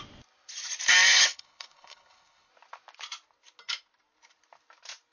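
A short, loud half-second burst from a workshop tool about half a second in, followed by scattered light clicks and knocks.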